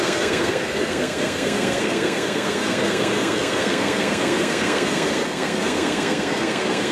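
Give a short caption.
Freight cars of a mixed manifest train rolling past at close range: a loud, steady rumble of steel wheels on the rails with a continuous clickety-clack.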